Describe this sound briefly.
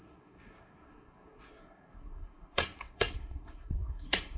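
Click-type torque wrench ratcheting and clicking on the rear rack bolts as they are torqued to 25 newton metres, where the click marks the set torque.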